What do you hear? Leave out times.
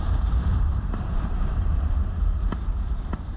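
Wind rushing over the camera microphone as a snowboard slides and carves down a groomed slope, the board's edge hissing and scraping over the snow.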